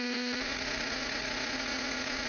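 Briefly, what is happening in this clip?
Audi S1 RX rallycross car's turbocharged four-cylinder engine idling.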